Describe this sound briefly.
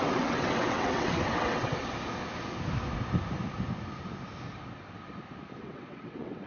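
A JR Central 383 series limited express electric train runs through a station without stopping.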